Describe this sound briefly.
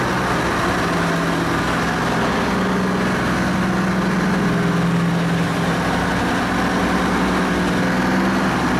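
Liebherr T 236 mining dump truck's big diesel engine running as the truck moves off, its note stepping up and down in pitch.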